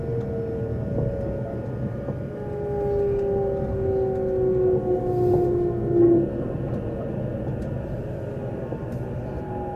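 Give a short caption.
Running noise inside an E353 series electric limited express motor car: a steady rumble of wheels on rail with a low hum.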